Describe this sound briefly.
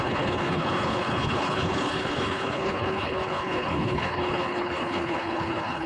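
Sur-Ron electric dirt bike's motor and drivetrain whining as it rides along pavement, with tyre noise underneath.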